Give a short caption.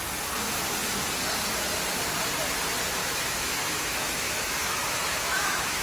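A steady rushing noise, like running water.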